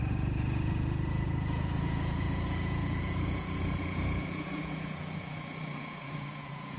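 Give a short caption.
Motorcycle engine running steadily while riding.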